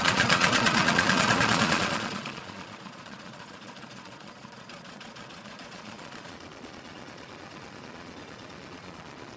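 Small engine of a long-tail river boat running loudly with a fast, even beat just after starting, then dropping back about two seconds in to a quieter steady run.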